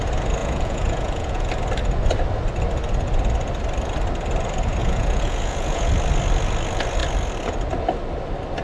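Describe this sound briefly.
Wind buffeting the microphone over the steady rolling noise of a road bike's tyres on asphalt.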